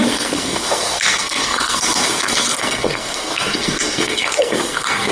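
Close-miked eating sounds: people chewing, with small wet mouth clicks and scattered light ticks.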